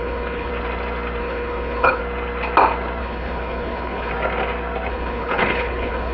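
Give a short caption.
Electric hand mixer running at a steady speed, its beaters whipping egg-and-sugar batter in a glass bowl.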